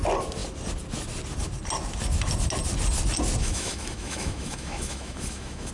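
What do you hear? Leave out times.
Threaded hydraulic quick-disconnect coupling being pushed onto its machine-side fitting and spun up by hand: metal rubbing and scraping.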